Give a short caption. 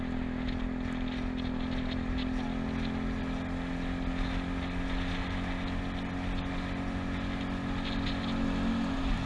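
Yamaha Cygnus scooter's 125 cc single-cylinder engine ticking over.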